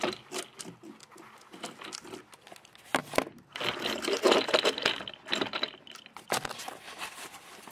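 Handling noise from a plastic paper towel dispenser and a shop-towel roll being tried in its roll holder: a run of clicks and knocks, with a longer stretch of scraping and rubbing in the middle.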